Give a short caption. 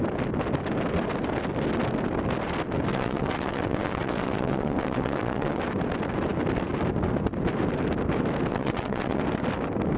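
Steady rush of wind buffeting a microphone mounted on the outside of a moving Jeep Wrangler, over the vehicle's road and engine noise.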